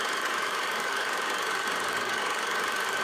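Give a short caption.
A small machine running steadily.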